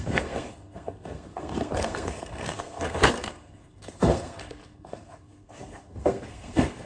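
Footsteps and scattered knocks and thumps as someone moves about a small room handling things. A plastic carrier bag is picked up and rustles near the end.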